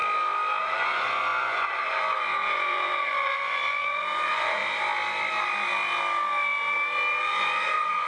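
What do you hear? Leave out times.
Hand-held electric circular saw ripping a board lengthwise: a loud, steady high whine that wavers slightly under load.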